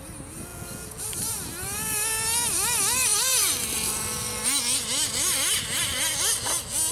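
Traxxas Jato 3.3 RC nitro car's small two-stroke glow engine revving up and down with the throttle, its pitch swinging rapidly. It climbs highest between about two and four seconds in, then revs again in shorter swings.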